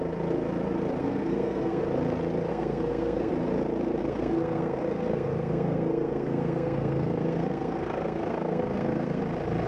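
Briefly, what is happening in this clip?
Helicopter in flight.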